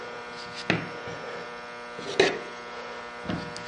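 A steady electrical mains hum, with three brief soft handling noises about a half, two and three seconds in as a cut disc of wet clay and a needle tool are handled on the slab.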